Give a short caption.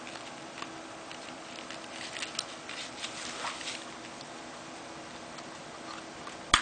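A Cold Steel Double Agent II knife in its hard plastic sheath being turned and handled: scattered soft scrapes, taps and ball-chain rattles.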